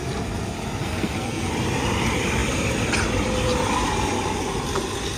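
An electric cart on a paved road: a steady low rumble of tyres, with wind noise, swelling a little in the middle as it comes near.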